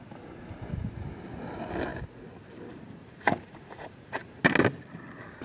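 A longboard's wheels rolling on asphalt, getting louder as it comes closer, then a string of sharp clacks and slaps as the board and the rider's feet hit the pavement on a bailed 180 tiger flip.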